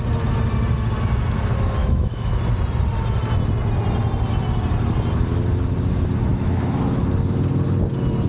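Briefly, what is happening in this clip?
Wind buffeting and road rumble from a motorcycle ride at speed.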